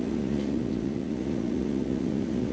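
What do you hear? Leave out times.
Twin turbofan engines of a Boeing 767-300 airliner heard inside the cabin during the climb: a steady drone with a low hum of a few held tones.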